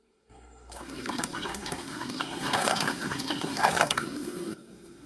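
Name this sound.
pouring water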